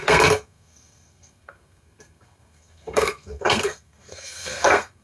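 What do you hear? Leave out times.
Kitchen utensil clatter.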